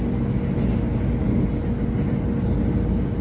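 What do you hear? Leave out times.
Diesel train running, heard from inside the passenger car: a steady low rumble with a held hum.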